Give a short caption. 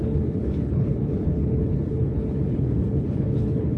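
Steady cabin noise of a Boeing 787 airliner in flight: a low, even rumble with a faint steady hum above it.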